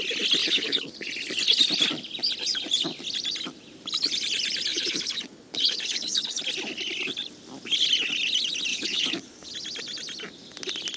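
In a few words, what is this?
stork chicks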